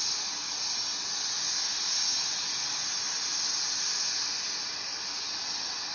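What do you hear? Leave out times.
Bombardier CRJ200's GE CF34 turbofan engines running: a loud, shrill high-pitched whine over a steady rush that swells and fades a few times.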